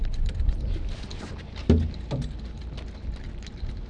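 Low rumble of wind and sea on a fishing boat's deck, with scattered light clicks and taps from the tackle and deck, two short creaks about one and a half seconds in, and a quick run of ticks near the end.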